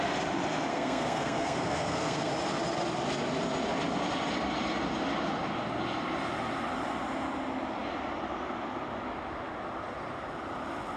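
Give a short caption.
Airbus A319-112 airliner on final approach, its CFM56 turbofan engines passing low overhead.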